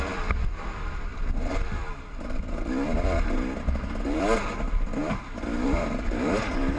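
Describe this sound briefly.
KTM two-stroke enduro motorcycle being ridden hard over a rough dirt trail, its engine revving up and dropping back again and again, with rattling and knocking from the bike over the bumps. Low wind rumble sits under it.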